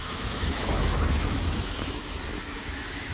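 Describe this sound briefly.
Wind rumbling on the microphone.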